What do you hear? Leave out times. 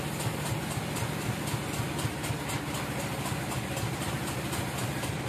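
Bandsaw sawmill machinery running steadily with no load while no cut is being made, a constant engine-like hum with a fast, even beat.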